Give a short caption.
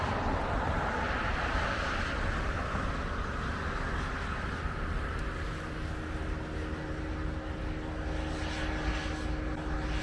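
Road traffic on a wide multi-lane street.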